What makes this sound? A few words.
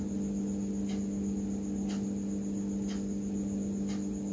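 hum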